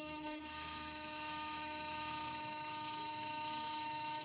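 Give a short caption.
CNC router's 2.2 kW spindle milling a pocket in 20 mm aluminium plate with an end mill: a steady high whine of spindle and cut.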